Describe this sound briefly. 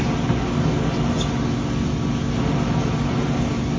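Steady low hum of kitchen room tone.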